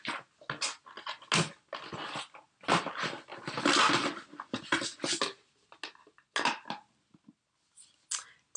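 Cardboard box and packaging being opened and handled to take out an essential-oil diffuser: a run of irregular rustling and scraping, loudest about three and a half seconds in. Near the end, a dog gives one short, steady whine.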